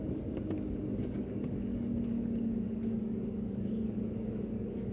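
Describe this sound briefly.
Cabin noise of an Airbus jet airliner taxiing: the engines' steady low drone and hum.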